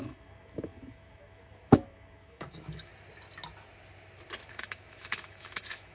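Knife slicing a peach on a cutting board, then red wine poured into a glass and the bottle's screw cap turned, with scattered small clicks and clinks. One sharp knock about one and a half seconds in is the loudest sound, and a hiss comes in near the end.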